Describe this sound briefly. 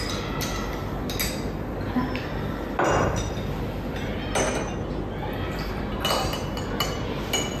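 Glassware being handled on a tabletop.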